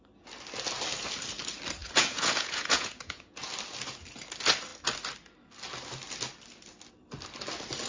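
Clear plastic bags full of Lego bricks crinkling, with the bricks inside clattering and clicking as the bags are handled and set down on a table. It comes in several spells broken by short, nearly silent gaps.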